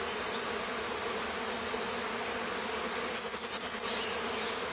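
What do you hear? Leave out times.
Honey bee swarm buzzing: a steady, even hum from a mass of bees.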